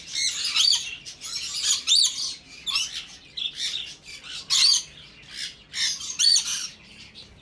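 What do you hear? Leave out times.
A flock of caged budgerigars and other small parrots calling over one another: a dense, unbroken run of short, high squawks and chirps.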